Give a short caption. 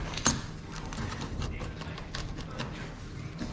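Wheel pizza cutter rolling through a baked pizza onto a wooden cutting board, making a run of small clicks and scrapes.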